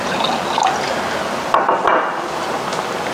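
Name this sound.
wine pour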